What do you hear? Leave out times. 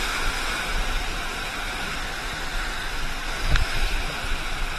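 Steady rush of river rapids around an oar raft running whitewater.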